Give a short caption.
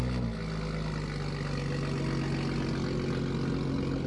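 BMW M2's turbocharged straight-six through a straight-piped exhaust, revved up and down over and over, with about seven sharp cracks between revs.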